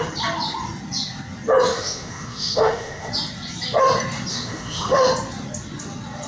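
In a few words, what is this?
animal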